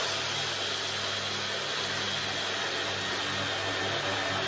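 Electric food processor motor running steadily while grinding blanched almonds into meal, a loud even grinding noise over a constant motor hum.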